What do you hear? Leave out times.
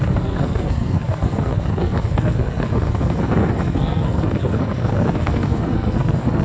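Wind buffeting the microphone over the steady rumble of a vehicle on the move, with no sudden events.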